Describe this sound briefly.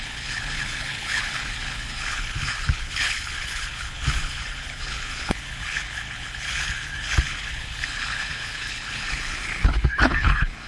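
Suzuki DF6 single-cylinder four-stroke outboard motor running steadily under way, pushing a small inflatable boat, with low rumble from wind and water.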